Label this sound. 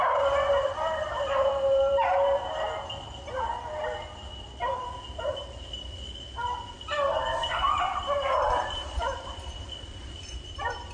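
beagle pack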